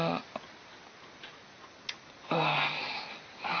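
A woman's brief drawn-out hesitation sound, then a breathy hum about two and a half seconds in, as she searches for a word; a faint click or two between them.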